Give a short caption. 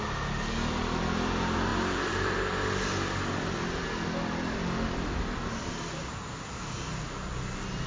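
FPV drone's motors and propellers buzzing, the pitch rising and falling as the throttle changes.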